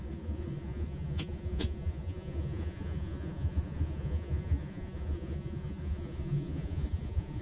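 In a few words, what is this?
car engine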